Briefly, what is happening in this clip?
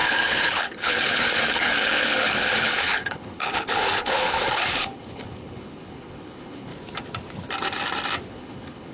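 Workshop handling: tools and aluminium parts clicking and knocking while a battery bracket is fitted to an aluminium firewall, broken by several short runs of a small cordless power tool.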